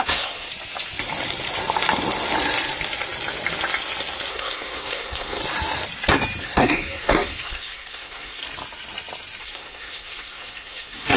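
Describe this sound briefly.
A cast-iron pot set down on a wood stove with a heavy clunk.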